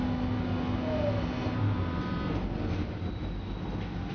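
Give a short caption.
Berlin U-Bahn F87 train heard from inside the passenger car: a steady motor hum over wheel and rail rumble.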